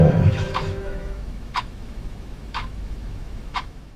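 A clock ticking, four even ticks a second apart.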